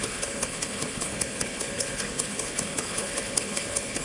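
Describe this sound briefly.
RION SG-07 sound spectrograph running: its motor gives a steady whir with a held hum.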